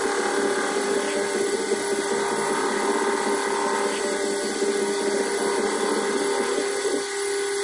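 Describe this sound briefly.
Small metal lathe running, its motor and drive giving a steady whine while it turns a Dellorto PHBG 19 carburettor body held in the chuck, shortening the diffuser.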